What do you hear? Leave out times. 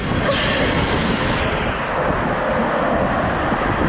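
Steady rush of water and wind noise on the microphone of a camera riding a raft tube down an enclosed water slide.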